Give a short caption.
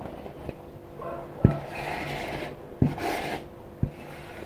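Silicone spatula scraping cake batter off the sides of a plastic mixing bowl, in several short scraping strokes with a few faint knocks.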